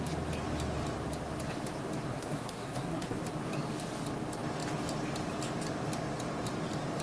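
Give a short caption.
Turbo convection oven running.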